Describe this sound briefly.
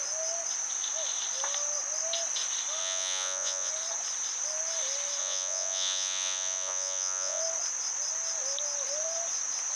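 Crickets trilling steadily at a high pitch.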